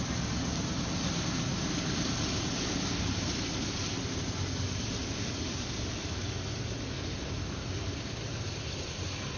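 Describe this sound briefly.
Norfolk Southern freight train with two diesel locomotives on the head end, growing louder as the locomotives approach and pass.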